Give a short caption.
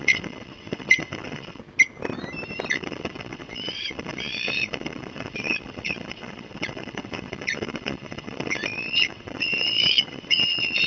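Osprey calling: a scattered series of short, high whistled chirps, some rising in pitch.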